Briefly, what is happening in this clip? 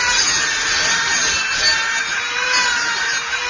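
Dremel MultiPro single-speed rotary tool running with a steady whine that wavers slightly in pitch. Its bit grinds around the inside of a PVC pipe connector with a rasping scrape, smoothing down an inner lip.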